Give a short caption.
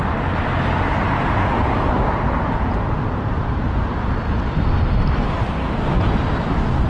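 Road traffic on a multi-lane city road: a steady rush of tyres and engines that swells several times as vehicles pass close by.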